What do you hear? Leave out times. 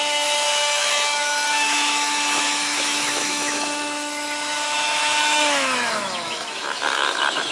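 Motor and propeller of a radio-controlled paramotor running steadily in flight with an even buzzing tone.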